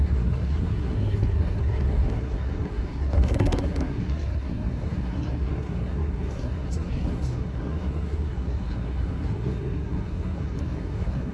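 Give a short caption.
Inside a bus cabin as it pulls away and drives on: a steady low rumble of engine and road noise.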